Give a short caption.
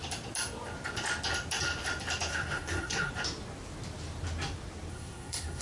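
Brass regulator nut being threaded by hand onto an acetylene cylinder valve: a run of small metallic clicks and rattles from the threads and fittings.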